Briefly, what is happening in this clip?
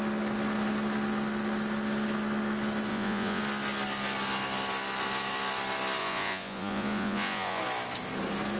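Zakandra drum wood chipper's engine running at steady high speed.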